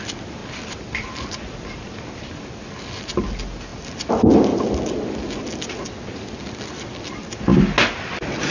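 Crumbly cornmeal dough pressed by hand into a cast-iron heart-shaped pan: soft crackling and crumbling, with one louder thump about halfway through and two more near the end.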